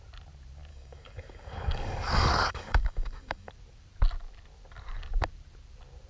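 Underwater sound from a camera rig towed behind a trolling lure: a steady low rumble, a brief rushing scrape about two seconds in, then a handful of sharp knocks as the rig brushes and bumps through the weeds.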